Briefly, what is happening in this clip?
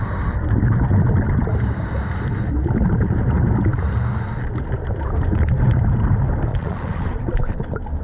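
Scuba diver breathing through a regulator underwater.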